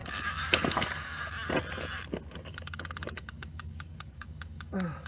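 About two seconds of rustling hiss, then a spinning fishing reel clicking rapidly, about eight clicks a second, for nearly three seconds while a hooked fish is fought on a bent rod.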